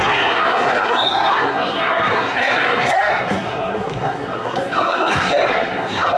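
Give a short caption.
A handball bouncing and striking the hard floor of a sports hall at intervals, with voices calling out across the echoing hall.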